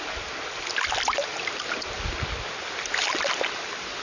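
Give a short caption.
Water splashing and sloshing in shallow water in irregular bursts as a large fish moves at the surface among floating plants.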